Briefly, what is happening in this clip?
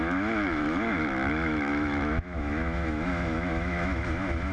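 A 2013 Kawasaki KX250F's single-cylinder four-stroke motocross engine heard from an onboard camera while riding a dirt track, its pitch rising and falling over and over as the throttle is worked, with a few brief drops in level. Heavy wind rush on the microphone runs under the engine.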